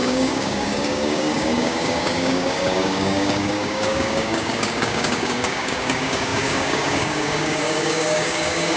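Greater Anglia Class 321 electric multiple unit pulling away past close by: its motor whine climbs steadily in pitch as it accelerates, over steady wheel-on-rail rumble.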